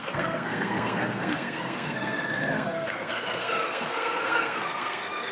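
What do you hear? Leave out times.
Electric motor and gear drive of a 1/8-scale RC crawler whining, its pitch sliding up and down with the throttle.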